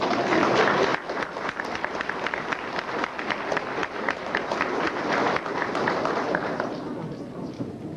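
Audience applauding, loudest in the first second or so and fading out about seven seconds in.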